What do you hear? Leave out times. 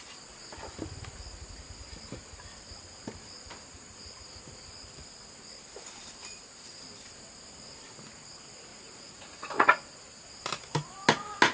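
Hammer blows on wood, as in nailing boards.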